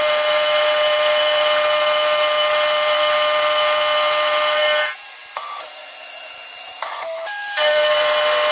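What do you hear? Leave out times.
End mill in a CNC-converted Precision Matthews PM-25MV milling machine cutting aluminium soft-jaw stock.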